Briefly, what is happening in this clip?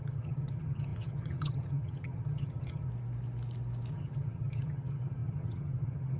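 Slime being stretched, squeezed and pressed by hand.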